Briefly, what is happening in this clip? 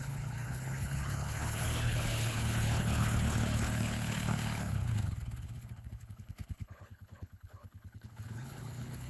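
A few scraping knocks of snow shovelling.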